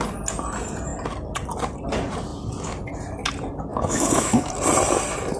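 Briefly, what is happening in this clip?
Close-up mouth sounds of a man eating noodles with vegetables.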